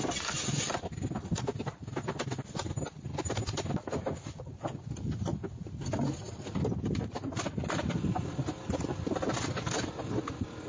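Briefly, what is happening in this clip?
Timber wall-framing work: many irregular sharp knocks and hammer blows on wooden studs over a constant rushing noise.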